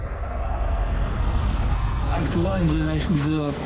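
Loud, steady outdoor rumbling noise, heaviest in the low end, like wind on the microphone or passing traffic. A man's voice comes in about two and a half seconds in.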